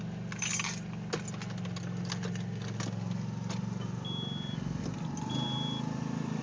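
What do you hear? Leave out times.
Steady low engine hum of a car heard from inside the cabin.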